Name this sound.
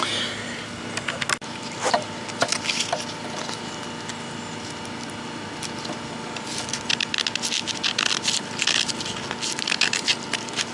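birch bark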